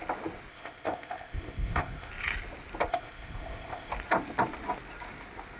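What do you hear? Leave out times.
Clicks and knocks of hard plastic parts being handled and fitted by hand on a push-type wheel seed planter's clear plastic seed drum. They are scattered and irregular.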